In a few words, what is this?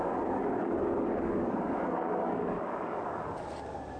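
siren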